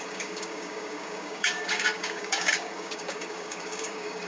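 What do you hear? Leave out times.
Scattered light metallic clinks and taps as stainless-steel stove door parts and latches are handled, over a faint steady hum.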